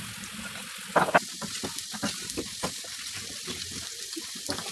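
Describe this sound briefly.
Gram-flour pakora batter deep-frying in hot oil in an iron kadai: a steady faint sizzle with small crackling pops.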